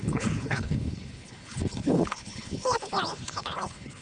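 Low rumbling noise of movement on the microphone, then a high-pitched, bending voice near the end.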